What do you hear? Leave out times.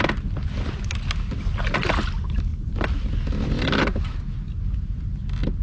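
Steady low rumble of wind and water around a small inflatable boat, with scattered knocks and scrapes of gear being handled aboard.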